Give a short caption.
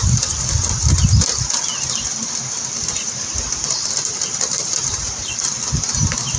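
Wind buffeting the microphone in short, irregular low thumps over a steady high hiss.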